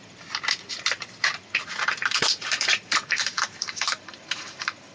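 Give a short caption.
Hands rummaging among small hard objects: rapid, irregular clicking and clattering.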